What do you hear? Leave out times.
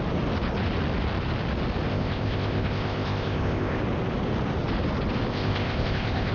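Steady wind rush buffeting the microphone of a skier's camera at speed, mixed with skis running over hard-packed snow.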